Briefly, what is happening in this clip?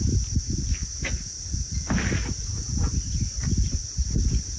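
Steady high-pitched drone of summer insects singing.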